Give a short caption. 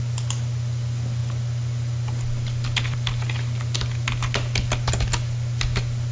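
Typing on a computer keyboard to enter a login password.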